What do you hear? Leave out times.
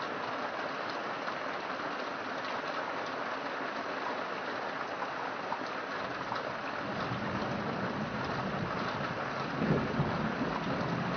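Heavy rain falling steadily.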